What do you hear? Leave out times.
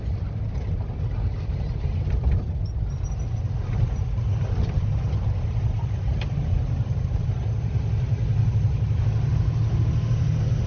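Truck engine running steadily while the truck drives slowly, heard from inside the cab as a continuous low rumble with road noise.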